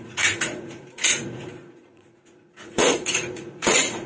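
Two sharp bangs like pistol shots, just under a second apart, about three seconds in, from a prop handgun being fired. Before them come a few softer clicks and rustles.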